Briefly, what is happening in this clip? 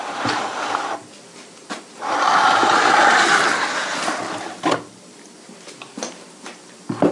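A plaster cornice running mould, a wooden horse with a metal profile plate, scraped along the moulding as it is pushed down the bench.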